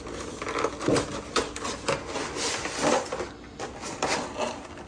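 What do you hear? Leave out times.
Cardboard collection box and clear plastic insert being handled and opened: irregular rustling, scraping and clicking, with a few sharper knocks.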